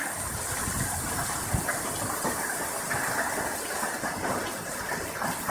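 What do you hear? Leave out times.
Heavy rain mixed with hail pelting down: a loud, dense hiss full of small sharp ticks.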